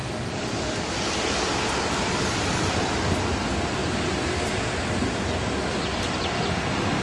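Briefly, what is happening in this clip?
Berner Oberland-Bahn narrow-gauge electric train pulling out and passing.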